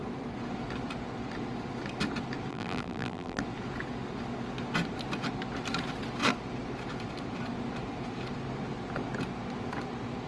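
Scattered light clicks and taps of small hand tools and a component lead on a circuit board during soldering work, over a steady low hum.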